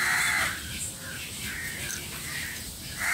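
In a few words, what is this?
crow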